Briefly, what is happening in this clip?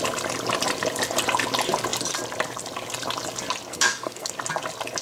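A steel ladle stirring a pot of simmering aloo gosht (mutton and potato curry), the gravy bubbling and crackling continuously.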